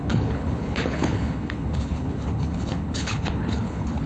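Tarot cards being picked up off a cloth and gathered into a stack: faint rustling with a few short taps, the sharpest about a second in.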